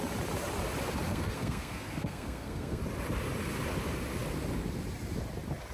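Surf breaking and washing up the sand in a continuous rush, with wind buffeting the microphone in a rumbling, gusty low end.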